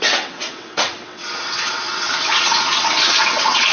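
A few short knocks, then about a second and a half in a kitchen tap is turned on and water runs steadily into the sink.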